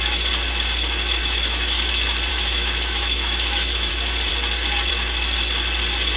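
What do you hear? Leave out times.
Old film projector running: a steady, rapid mechanical clatter over a constant low hum.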